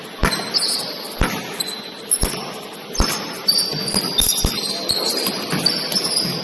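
Basketball bouncing on a hardwood gym floor: about one bounce a second at first, then quicker and irregular from about two and a half seconds in, with short high squeaks of sneakers on the court.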